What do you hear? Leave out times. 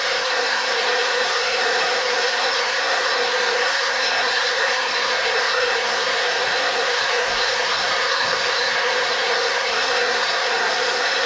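Vertical milling machine running with a quarter-inch four-flute end mill turning at 300 RPM: an even, unchanging mechanical hum with a steady tone.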